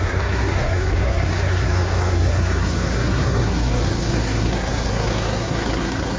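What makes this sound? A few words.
engine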